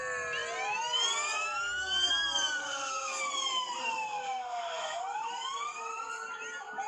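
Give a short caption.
Several fire truck sirens wailing at once, their pitches sweeping up and down and crossing over one another.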